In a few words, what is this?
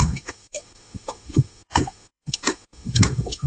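stylus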